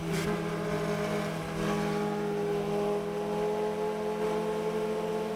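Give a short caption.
Formula Ford race car's 1600 cc Ford Kent four-cylinder engine, heard onboard, running hard at a steady pitch.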